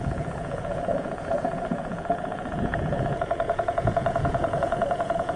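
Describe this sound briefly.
Steady motor drone heard underwater.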